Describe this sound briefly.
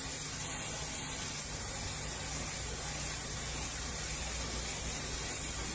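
High-pressure washer jet spraying water against the side of a tanker trailer's tank: a steady, loud hiss that holds unbroken throughout.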